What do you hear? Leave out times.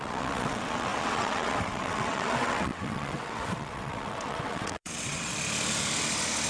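City road traffic: cars and other vehicles running and passing in a steady, loud wash of traffic noise.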